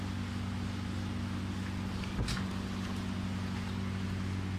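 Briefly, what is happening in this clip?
Steady electrical hum of a uPVC vacuum membrane press running, with two short knocks.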